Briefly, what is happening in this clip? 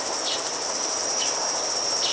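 Summer insects shrilling in a steady high-pitched drone.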